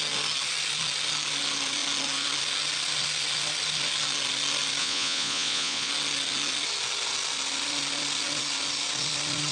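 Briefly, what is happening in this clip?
Angle grinder fitted with a foam-backed sanding pad running steadily and sanding wooden boards: a motor hum under a sanding hiss.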